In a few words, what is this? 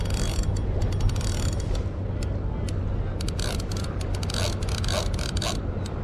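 fishing reel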